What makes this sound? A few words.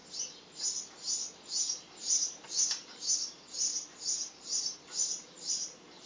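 bird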